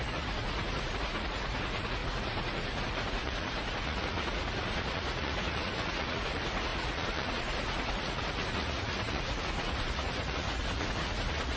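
Steady white noise played as a sleep aid: an even, loud hiss spread from low to high pitches, without change.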